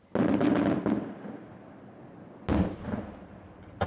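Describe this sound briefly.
Aerial fireworks shells bursting.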